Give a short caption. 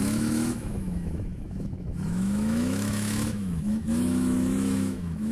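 An engine revving up and dropping back over and over, with clattering knocks throughout.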